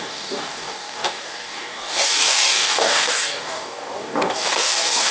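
Steam hissing from the steam locomotive Kilmersdon, a Peckett 0-4-0 saddle tank, in two long bursts about a second apart, with a few sharp clanks from the moving train.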